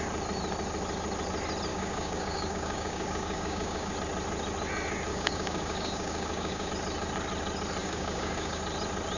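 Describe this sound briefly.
Steady low engine hum, as of a vehicle idling.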